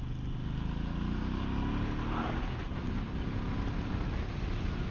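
Moto Guzzi V85 TT's air-cooled transverse V-twin pulling hard through a de-baffled Zard titanium slip-on silencer. The engine note rises for about two and a half seconds and then holds steady, with wind noise from riding at speed. The engine is still being run in and held to about half revs.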